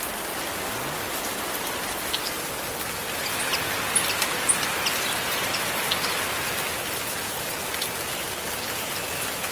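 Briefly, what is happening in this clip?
White water rushing, loud and steady.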